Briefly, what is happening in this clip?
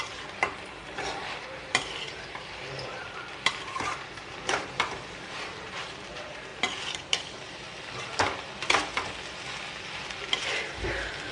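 A metal spoon stirring and scraping fried cauliflower, onions and sauce in a stainless steel kadai, clinking against the pan at irregular intervals over a steady sizzle. The cauliflower Manchurian is being sautéed until it heats through.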